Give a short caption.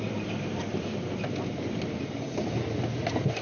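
Game-drive vehicle's engine running steadily with a low hum.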